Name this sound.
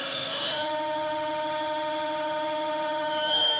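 table saw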